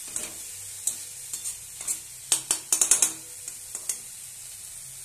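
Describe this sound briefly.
A spatula scraping and knocking against a metal wok while stirring grated bottle-gourd peel, over a steady frying sizzle.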